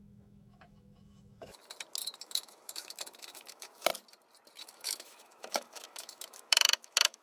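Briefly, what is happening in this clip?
Building work on timber.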